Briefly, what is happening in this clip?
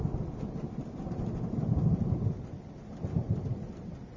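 Distant thunder rolling over steady rain.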